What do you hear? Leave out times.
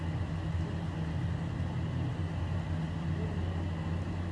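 A steady low mechanical drone with a faint, even high whine above it, unchanging.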